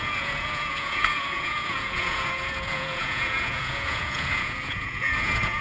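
A Swan 48 sailing yacht driving hard through rough water in force 7 wind: water rushing past the hull and wind noise, under a few faint steady high tones. One sharp knock comes about half a second in.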